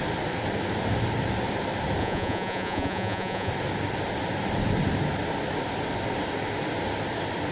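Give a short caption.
Heavy rain pouring steadily during a thunderstorm, an even rushing hiss.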